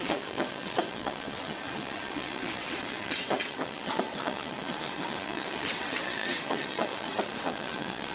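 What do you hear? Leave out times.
Tank cars of a long freight train rolling past at close range: a steady rumble with wheels clacking over rail joints, the clacks coming irregularly throughout.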